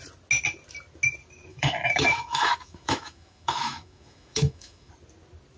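Metal spoons clinking against small glass bowls of momo soup: a series of separate sharp clinks, some with a brief high ring.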